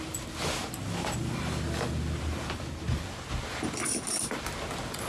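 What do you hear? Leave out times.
Clothing rustling and handling noise.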